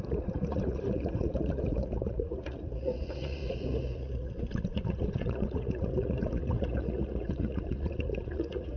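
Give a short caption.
Underwater sound inside a shark-diving cage: divers' regulator breathing and bubbling exhalations over a steady low hum.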